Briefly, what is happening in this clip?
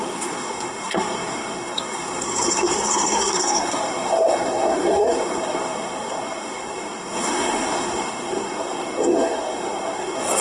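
Honey bees buzzing around an open hive, the buzz swelling and fading as bees fly near, with a few sharp clicks from a steel hive tool prying at the wooden frames.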